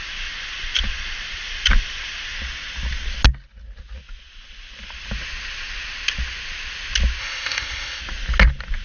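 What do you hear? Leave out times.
Technical ice axe picks striking the ice of a frozen waterfall.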